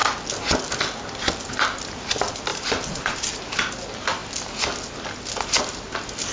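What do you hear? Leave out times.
Tarot cards being dealt one after another onto a cloth-covered table.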